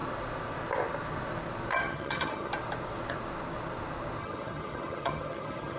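Metal tongs clinking against a stainless steel pot while boiled chicken is pulled apart: a handful of sharp, irregular clicks, bunched together between one and a half and three seconds in, over a steady background hiss.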